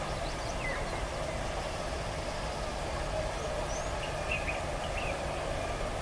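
Outdoor ambience: a steady rushing noise with a low rumble, and short high bird chirps scattered through it, a few together about half a second in and again about three and a half to four and a half seconds in.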